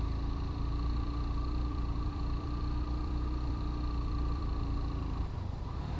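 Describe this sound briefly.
Motorcycle engine running steadily under load, straining up a steep climb.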